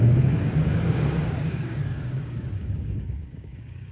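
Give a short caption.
Toyota Tacoma pickup idling while stuck on an icy patch in deep snow in four-low with the rear locker on, with a few light knocks.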